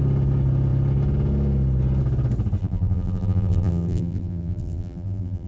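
Car engine revved up quickly and held at a steady high pitch, then dropping to a lower, quieter steady note about four seconds in.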